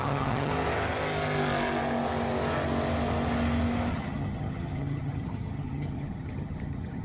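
Drag race cars running at full throttle down the strip. The engine note thins out and fades over the first four seconds or so, and a steady low rumble runs underneath.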